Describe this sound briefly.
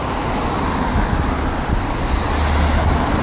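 Street traffic noise.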